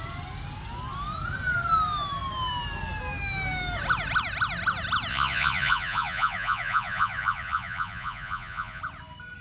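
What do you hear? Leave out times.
Sirens sounding over the low rumble of slow-moving motorcycle engines.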